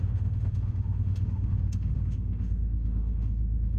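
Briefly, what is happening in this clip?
Diesel engine of a 1985 Blue Bird Wanderlodge motor coach running steadily at low speed, heard from inside the cab.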